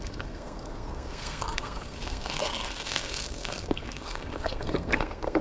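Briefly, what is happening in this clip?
Close-miked eating of layered crepe cake.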